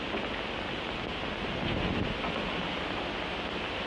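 Steady hiss of an old television soundtrack, with a faint click about a second in and a few soft low knocks around two seconds.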